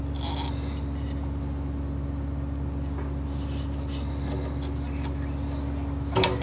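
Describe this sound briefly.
Steady low hum with hands working at the needle and bobbin area of a Techsew 2750 Pro cylinder-arm sewing machine.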